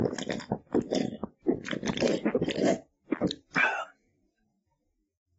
Sound effects > Human sounds and actions
I chug some sparkling water very loudly out of a can. Loud burp at the end. I did not clean it up, I leave that to you to do in your preferred method! Recorded from my H1essential Handy Recorder
can, swallow, cola, coke, water, chugging, drink, sparkiling, chug, sip, soda, potion